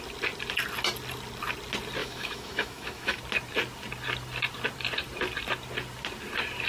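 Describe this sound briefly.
Close-up chewing and mouth sounds of someone eating corn cheese (sweet corn kernels under melted mozzarella), with many small wet clicks. Now and then a metal spoon knocks on the baking tray.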